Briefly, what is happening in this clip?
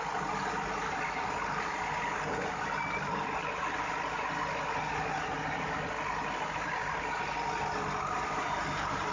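Diesel engine of a backhoe loader running steadily under load while it demolishes brick walls.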